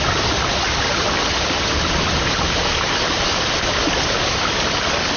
東河村, Donghe Township - streams and Cicadas
The sound of water streams, Cicadas sound
Zoom H2n MS +XY